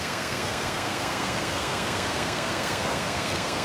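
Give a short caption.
Steady rushing of a river, an even hiss of flowing water.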